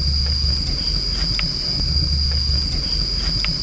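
Night insects trilling in a steady high-pitched drone, over a faint low hum, with two faint ticks.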